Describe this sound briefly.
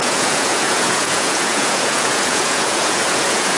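Mountain stream rushing over rocks and through riffles: a steady, even rush of water.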